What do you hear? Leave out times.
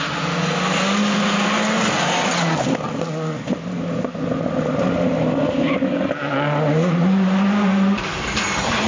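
A Škoda Fabia R5 rally car's turbocharged 1.6-litre four-cylinder engine is revved hard through the gears at full stage pace. The pitch climbs in each gear and drops at every upshift, over several passes of the car.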